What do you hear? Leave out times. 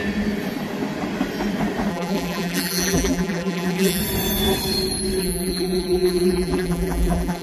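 A freight train of loaded tank cars rolling past close by, with a steady rumble of steel wheels on rail. High-pitched wheel squeals come and go several times.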